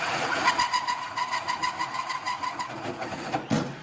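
Cordless drill driving a hole saw into a steel plate, the saw chattering in a rapid, even rhythm as it bounces in a groove cut too wide. It stops about three seconds in, and a sharp metallic clank follows near the end.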